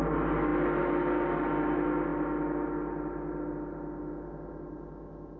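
A gong ringing after a single strike, sounding many tones at once and slowly fading away.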